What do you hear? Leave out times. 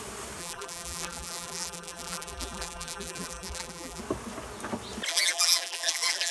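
A feral honeybee colony buzzing as a steady hum.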